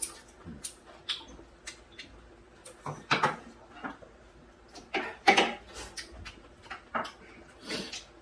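Kitchen scissors snipping through food in a quick series of sharp, crisp snips, with two louder slurps of cold bean-soup noodles around the middle.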